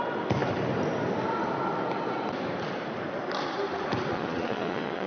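Table tennis ball being served and rallied, a few sharp clicks of the celluloid ball off bats and table, over a steady babble of voices and other games in a large sports hall.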